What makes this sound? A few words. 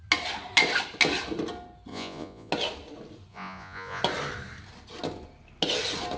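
wok spatula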